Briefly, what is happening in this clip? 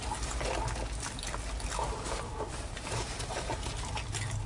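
A person chewing fish and chips close to the microphone: faint, irregular small clicks and crunches of biting and chewing.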